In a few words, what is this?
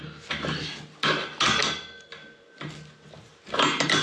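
spanner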